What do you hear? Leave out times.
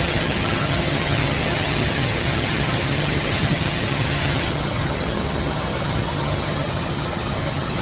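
Steady rushing of a waterfall, an even hiss of falling water.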